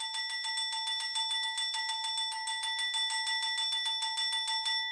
Sound effects > Other
Glass applause 24
applause, cling, clinging, FR-AV2, glass, individual, indoor, NT5, person, Rode, single, solo-crowd, stemware, Tascam, wine-glass, XY